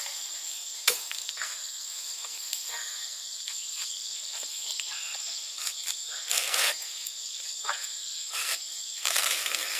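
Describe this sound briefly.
Steady, high-pitched insect chorus. Frequent short clicks and rustles sound over it.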